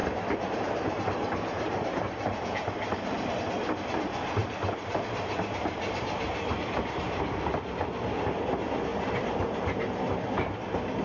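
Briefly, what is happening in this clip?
Narrow-gauge steam railway train running steadily along the track, its carriages rumbling and clattering.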